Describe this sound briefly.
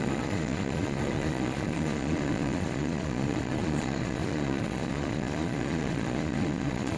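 Airliner cabin noise during the approach for landing: the steady, low rush of engines and airflow heard inside the cabin, with a few faint ticks here and there.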